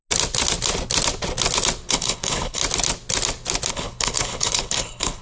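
Manual typewriter keys striking in a rapid irregular run, about six clacks a second, typing out a title. Near the end a small bell rings once, like a typewriter's end-of-line bell.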